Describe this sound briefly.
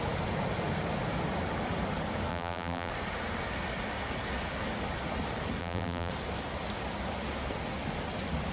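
Torrential rain pouring down and muddy floodwater rushing across a road, a loud, steady hiss with no break.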